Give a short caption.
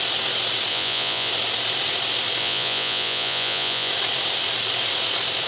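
Steady, high-pitched hiss of air rushing through a carpet-cleaning vacuum hose and wand.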